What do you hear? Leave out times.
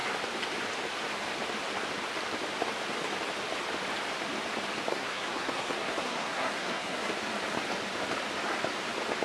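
Steady rain-like rush and patter of water in a shallow fish tank, with faint scattered ticks and splashes.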